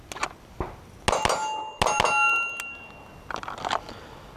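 Four 9mm shots from a Wilson Combat CQB 1911 pistol, fired in two quick pairs within about a second, each pair followed by the ring of hit steel plates. Fainter clicks and rustles come before and after the string.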